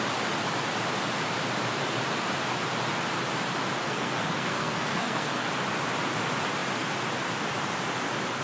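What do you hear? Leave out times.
Steady, even hiss with no distinct sounds in it.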